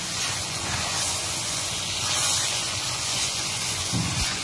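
Moong dal halwa sizzling steadily in ghee in a nonstick pan as it is roasted and stirred with a silicone spatula, with a soft low knock about four seconds in.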